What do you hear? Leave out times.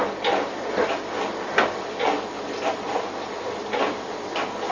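Bosch Logixx WAS32461 front-loading washing machine tumbling its load in the prewash.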